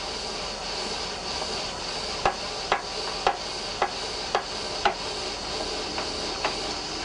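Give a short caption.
A smoke generator venting white vapour up a black stack, with a steady hiss and about a dozen sharp clicks at uneven intervals.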